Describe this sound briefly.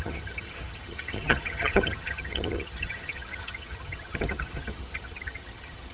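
Kayak paddle strokes in calm water: the blades dip in and water splashes and trickles off them at an irregular pace. A few low thumps come through.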